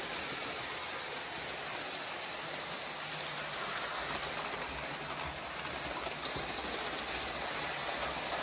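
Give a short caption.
O scale Lionel model trains running on three-rail tinplate track: a steady whirring rattle of motors and wheels on the metal rails, with a low hum underneath.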